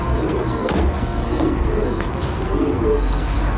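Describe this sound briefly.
Domestic pigeons cooing in a continuous low murmur.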